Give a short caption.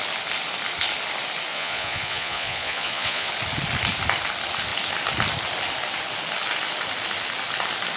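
Heavy rain falling steadily on a flooded, puddled yard, a continuous even hiss.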